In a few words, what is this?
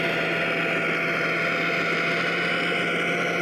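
RC machine motor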